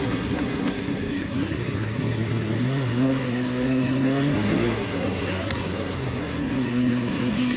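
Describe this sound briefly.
BMW R 1200 GS boxer-twin engine pulling the motorcycle along a dirt trail. Its revs rise and drop several times with throttle and gear changes.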